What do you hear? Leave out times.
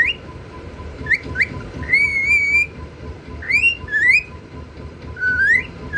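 Grey cockatiel singing.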